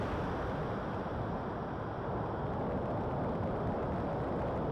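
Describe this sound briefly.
Wind rushing over an onboard camera's microphone on a flying wing.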